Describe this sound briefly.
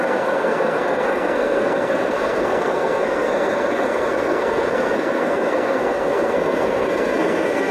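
Radio-controlled model heavy trucks running.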